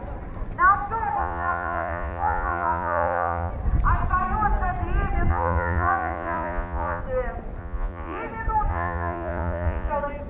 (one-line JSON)
{"title": "Roter Platz - Moskau, Roter Platz", "latitude": "55.75", "longitude": "37.62", "altitude": "152", "timezone": "GMT+1"}